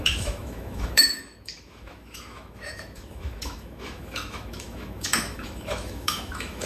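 Metal spoons clinking and scraping against bowls at a meal: scattered light taps, with one sharper ringing clink a little over half a second in.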